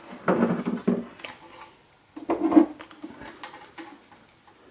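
Handling noise from multimeter test leads being clipped onto a small solenoid valve's coil terminals: a few short, uneven clicks and rustles of crocodile clips and wire on a table.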